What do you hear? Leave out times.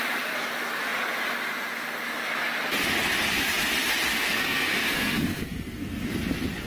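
Sea surf washing on a beach.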